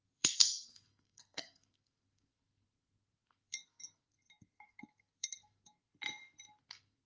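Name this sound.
glass bowl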